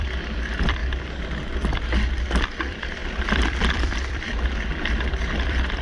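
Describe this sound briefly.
Wind buffeting the microphone of a camera on a mountain bike riding a dirt singletrack, over the rush of the tyres and frequent small rattles and clicks from the bike over bumps.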